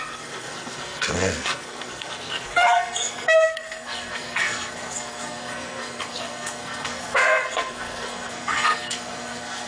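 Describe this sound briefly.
Siberian husky puppies, about five weeks old, yipping and whimpering in short, high calls, about a dozen of them coming in small clusters.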